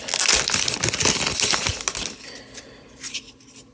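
A foil NBA Hoops trading-card pack being torn open by hand, the wrapper crinkling and crackling with a few sharp snaps. The crinkling dies away a little after two seconds.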